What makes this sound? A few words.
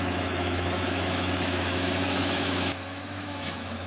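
excavator engine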